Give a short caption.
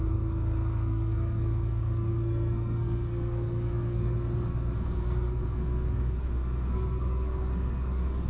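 Chenglong concrete mixer truck's diesel engine droning steadily from inside the cab while driving.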